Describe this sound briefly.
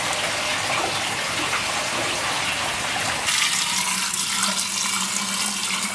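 Water being poured into a large glass jar in a steady stream, its note rising as the jar fills.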